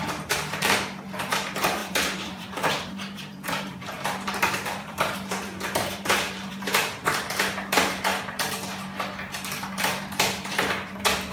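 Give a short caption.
Two kittens playing on a tile floor with a cardboard box.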